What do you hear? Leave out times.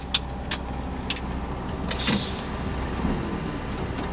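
Heavy diesel vehicle engine running steadily.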